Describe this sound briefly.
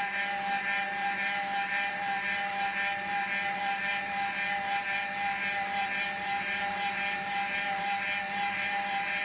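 CNC paint brush handle machine cutting a spinning wooden handle blank: the cutter spindle whines steadily over a continuous wood-cutting noise.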